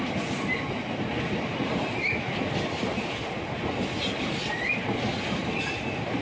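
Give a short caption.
Freightliner Class 66 diesel locomotive 66601 approaching and passing.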